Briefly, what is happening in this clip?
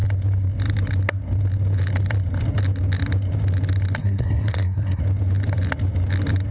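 Steady low rumble of wind buffeting and road vibration picked up through a seat-post-mounted GoPro camera on a moving bicycle, loud and unbroken.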